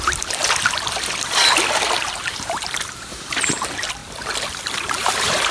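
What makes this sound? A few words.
wading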